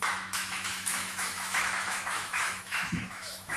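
Scattered clapping from a few people in the audience, two or three uneven claps a second, fairly faint.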